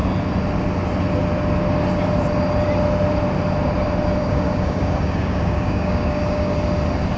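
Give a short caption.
Jet engines of a Boeing 787 with Rolls-Royce Trent 1000 engines taxiing past, a steady rush with a thin whine.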